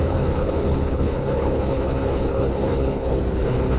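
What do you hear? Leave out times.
Motorcycle engine under way.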